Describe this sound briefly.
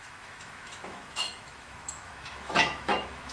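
Irregular metallic clicks and clinks of hand tools and fittings being worked in a car's engine bay while an intercooler pipe is loosened.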